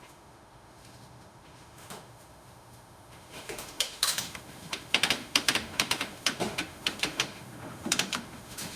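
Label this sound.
trailer ramp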